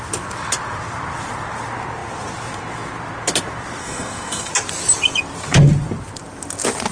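Excavator cab door handled with a few clicks and knocks, then slammed shut with a loud heavy thud about six seconds in, over a steady low hum.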